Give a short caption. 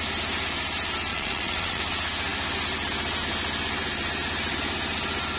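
Vertical band sawmill running steadily, its blade ripping sengon wood planks into battens. It makes a continuous machine drone, with a faint thin whine that comes and goes several times.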